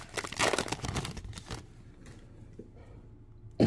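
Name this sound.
card pack wrapper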